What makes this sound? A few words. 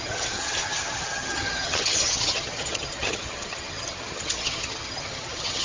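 rooster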